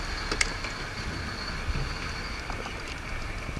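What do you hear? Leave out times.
Fishing boat at sea with its engine running steadily, a constant hum with a faint high whine, and wind rumbling on the microphone.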